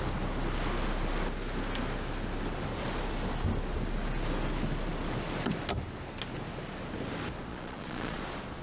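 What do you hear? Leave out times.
Wind buffeting the microphone over water washing along the hull of a motor yacht running slowly through open water, with a low rumble that swells and fades and a few short sharp knocks.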